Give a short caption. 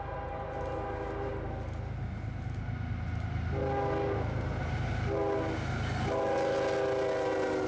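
CSX freight locomotive's chord air horn sounding long, long, short, long, the grade-crossing signal, over the growing rumble of the approaching diesel train.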